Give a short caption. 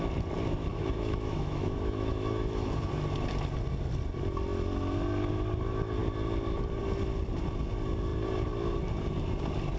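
Dirt bike engine running hard on a trail, the revs climbing and dropping again and again as the throttle is worked and gears change. Heard from a helmet-mounted camera.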